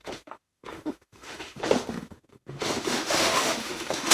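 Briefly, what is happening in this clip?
Plastic bags of Lego bricks being tipped out of their cardboard box onto a wooden table: scattered knocks and plastic rustling.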